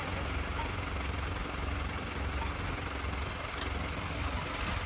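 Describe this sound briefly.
New Holland tractor diesel engines running steadily.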